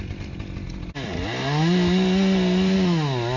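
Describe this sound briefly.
Chainsaw running during tree cutting.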